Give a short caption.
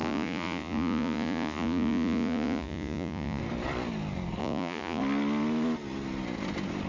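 Kawasaki KX250F four-stroke single-cylinder motocross engine being ridden hard: it revs up, drops off briefly and climbs again over and over as the rider accelerates through the gears, shuts off and gets back on the throttle.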